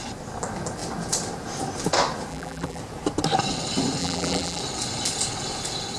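Irregular light clicks and ticks of a young rabbit drinking at a cage's drip water bottle, the metal spout clicking as it licks, with one sharper click about two seconds in.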